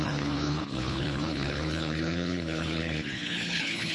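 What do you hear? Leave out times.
Motocross dirt bikes running hard around a dirt track, their engine pitch climbing and dropping again and again as they accelerate and shift, with more than one bike heard at once at times.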